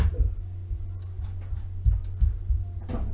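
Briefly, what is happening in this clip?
Scattered computer mouse clicks and a few dull desk knocks over a steady low hum.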